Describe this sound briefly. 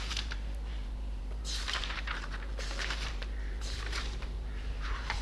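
Paper pages of a textbook being leafed through and turned: an irregular run of rustles and flicks.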